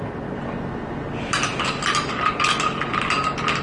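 Ice cubes clinking and rattling against each other in a glass of iced coffee, a quick dense run of small clicks starting about one and a half seconds in.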